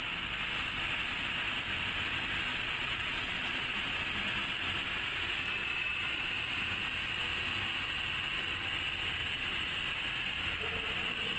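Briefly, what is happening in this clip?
Laser fabric-cutting machine running, a steady whir and hiss from its fans and motors.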